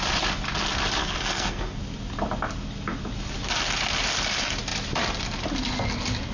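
Crinkling and rustling from things being handled close to the microphone, in two spells of a second or so each, with one sharp click a little after the middle.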